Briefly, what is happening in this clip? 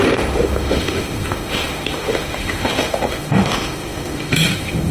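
A baby's hands tapping and patting a plastic high-chair tray while picking up small pieces of food: scattered quiet taps and clicks.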